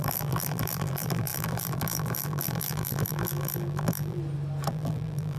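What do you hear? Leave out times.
Hand ratchet wrench clicking as a bumper bolt is backed out.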